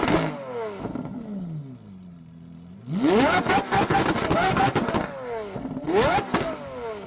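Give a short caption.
Lamborghini Aventador's V12 engine.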